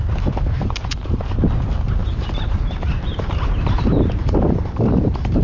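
A horse's hoofbeats on a grass track, heard from the saddle, in a steady rhythm over a constant low rumble.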